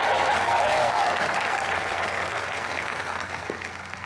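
Audience applauding and cheering, with scattered shouts and whoops, dying down near the end.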